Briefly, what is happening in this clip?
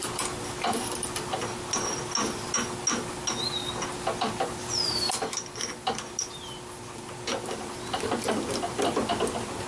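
Irregular metal clicks, taps and rattles of a drill bit being changed in a drill press chuck, the chuck key turning and the bit and tools being handled, over a faint steady hum.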